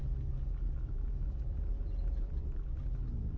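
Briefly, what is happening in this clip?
Mitsubishi Pajero's 3.0-litre V6 petrol engine running at low, steady revs as the 4x4 crawls along a dirt track, heard from inside the cabin as a deep rumble.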